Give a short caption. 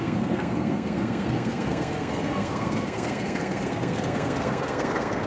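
A train at the railway: a steady loud hiss.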